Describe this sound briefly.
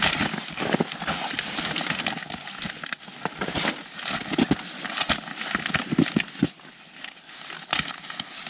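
Nylon tent fabric and an inflatable sleeping pad rustling and crinkling as they are handled, with many small clicks and knocks.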